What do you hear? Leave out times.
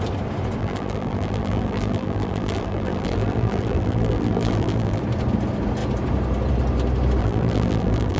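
A vehicle's engine running with road noise, heard from inside the cab while driving.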